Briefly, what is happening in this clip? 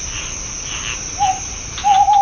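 Night ambience: a steady high-pitched drone with three hoots of an owl, the last one longest.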